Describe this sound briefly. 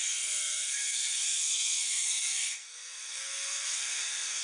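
Angle grinder with a cutting disc slicing through the stainless steel pipe on a large lorry silencer. A few handling knocks come first.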